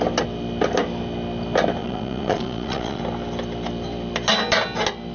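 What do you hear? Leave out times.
Irregular small metallic clicks and clatter of tools and parts being handled during reassembly of a propane water heater's igniter and burner. They sound over a steady low hum of several tones.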